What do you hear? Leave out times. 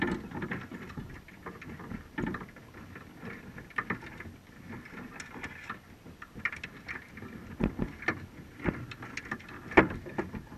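Underwater sound inside a wire crab trap, heard through a camera's waterproof housing: a muffled wash of water noise with irregular clicks and knocks as crabs clamber over the trap mesh and the bait cage.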